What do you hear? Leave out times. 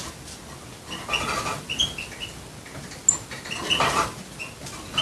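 Small songbird pecking at chopped berries in a glass bowl: faint, irregular beak taps and clicks against the glass, some with a brief ringing, coming in small clusters.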